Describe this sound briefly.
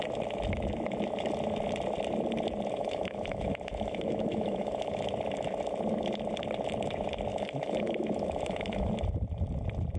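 Water rushing and sloshing around a camera held underwater, muffled, with a steady crackle of bubbles.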